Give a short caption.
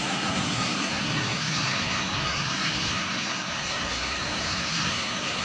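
Diesel engine of a TCM 870 wheel loader running, its engine speed rising and falling several times as the machine works.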